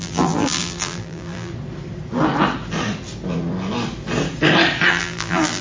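A Corgi puppy and an older dog play fighting: short growls and scuffling in irregular spurts, with a few sharp clicks on the hard floor.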